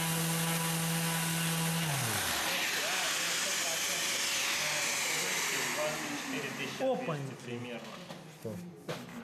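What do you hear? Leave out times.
Mirka electric random orbital sander sanding a pine board with an 80-grit mesh disc.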